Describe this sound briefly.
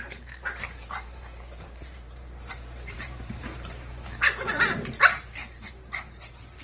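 French bulldogs playing nose to nose through a wire pen.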